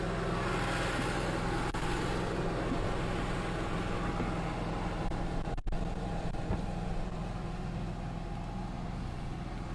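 Onan gas RV generator running steadily at an even speed, a constant engine hum, with a momentary break in the sound about five and a half seconds in.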